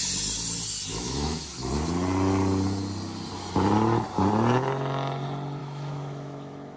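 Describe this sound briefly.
Heavy diesel truck with a modified exhaust accelerating away through the gears: the engine note climbs and drops back at each shift, with sharp cracks around the later shifts, fading as it draws off.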